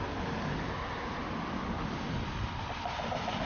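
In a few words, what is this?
wind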